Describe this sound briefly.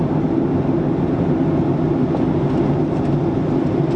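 Steady cabin noise inside a Ryanair Boeing 737-800 in flight on descent: the low, even rush of airflow and jet engines.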